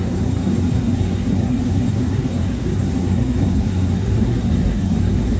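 A steady low hum with a hiss over it, dropping slightly just before the end.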